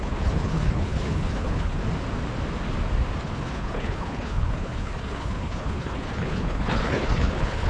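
Ocean surf washing over and breaking on rocks, with wind buffeting the microphone. A wave breaks about six and a half seconds in.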